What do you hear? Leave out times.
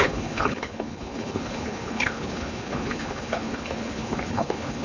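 A man biting into and chewing pieces of boiled meat, with wet mouth sounds and scattered small clicks.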